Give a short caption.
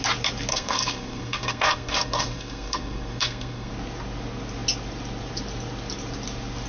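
Thick curry sauce with prawns and vegetables simmering in a frying pan, bubbles popping in irregular clusters of small pops. A steady low hum runs underneath.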